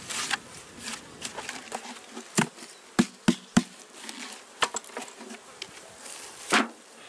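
Honeybees buzzing, broken by sharp knocks and clatters: a quick string of them between about two and three and a half seconds in, and a louder one near the end.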